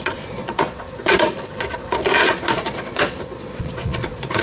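Irregular sharp clicks and taps of hard plastic, with a couple of brief rubbing scrapes, as a plastic cover is pressed and snapped onto a motorcycle lower fairing with plastic push-button snaps.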